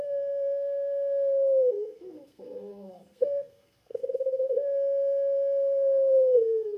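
Puter pelung (domestic ringneck/Barbary dove) cooing: two long, drawn-out 'kwook' coos in a deep, full voice, each opening with a brief stutter, held steady and dropping in pitch at the end, with short lower notes in between.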